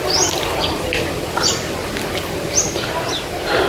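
A bird calling with short, high chirps repeated every second or so, faint against quiet outdoor background noise.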